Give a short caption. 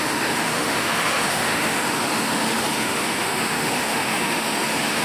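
A motor running loud and steady, a hiss with a steady hum beneath it.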